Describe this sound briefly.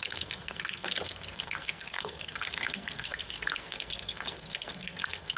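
Chicken feet deep-frying in a wok of hot oil: dense, steady crackling and popping of bubbling oil.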